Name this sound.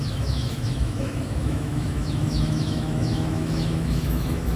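kitten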